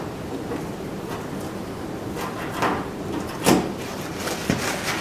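Protective plastic film being peeled off a new headlight lens: a few short crackling rips and rustles, the loudest just before the end.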